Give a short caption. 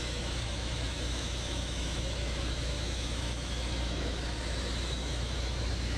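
TIG welding arc running steadily on the cap pass of a 2-inch pipe joint: an even hiss with a low hum underneath.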